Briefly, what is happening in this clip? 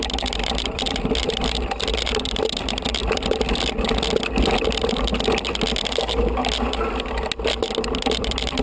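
Mountain bike ridden down a rough dirt trail: steady tyre noise on dirt and stones, with many small rattles and knocks from the bike over the bumps.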